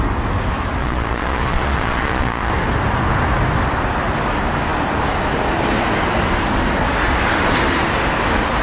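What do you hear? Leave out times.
Road traffic going by: a steady wash of passing vehicles.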